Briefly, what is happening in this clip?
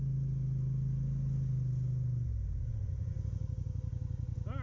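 ATV engine running steadily.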